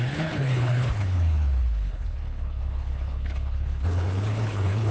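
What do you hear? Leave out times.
Suzuki Samurai's 1.6-litre 8-valve G16A four-cylinder engine running through its custom exhaust as the vehicle drives.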